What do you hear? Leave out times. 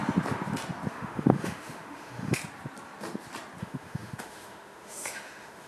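Scattered light taps and thumps of burpees on foam floor mats: hands and feet landing, and the landings of the jumps.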